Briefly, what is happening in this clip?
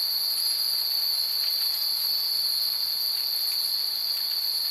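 A continuous high-pitched insect trill in the night, unbroken and unchanging, with a few faint tinkles of hanging wind chimes.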